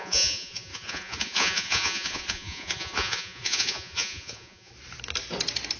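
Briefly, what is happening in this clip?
Ratcheting torque wrench clicking in short runs of rapid clicks as connecting-rod cap bolts are tightened to 55 pound-feet.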